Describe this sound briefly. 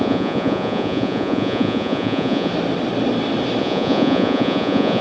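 Bell OH-58 helicopter's Allison T63 turboshaft engine idling, heard from the cockpit: a steady high whine over a low drone, held at ground idle during the shutdown cool-down.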